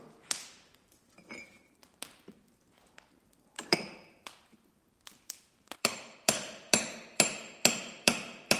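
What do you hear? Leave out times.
Hand hammer striking a hot-cut chisel held on a red-hot steel bar over an anvil, cutting the bar, each blow ringing off the steel. A few scattered blows come first.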